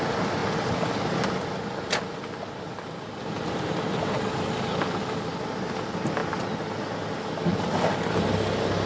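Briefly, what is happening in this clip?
Car engine and road noise while driving, a steady hum with a few sharp clicks and knocks.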